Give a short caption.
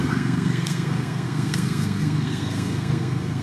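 A steady low rumble.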